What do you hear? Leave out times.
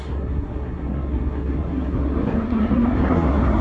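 InterCity 125 (HST) train passing at a platform.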